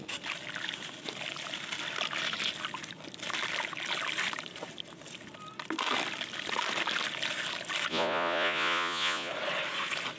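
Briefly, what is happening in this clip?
Wet, gritty sand-concrete being squeezed and crumbled by hand in a basin of water: irregular splashing and sloshing as handfuls of wet grit drop back into the water.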